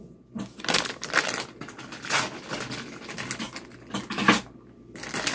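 Irregular rustling and light tapping of things being handled, in short bursts that start about half a second in and stop near the end.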